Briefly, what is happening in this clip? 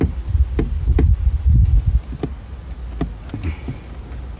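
Irregular light clicks and knocks, with low rumbling handling noise, as fingers press and wiggle a car head unit's flat ribbon cable against its metal case.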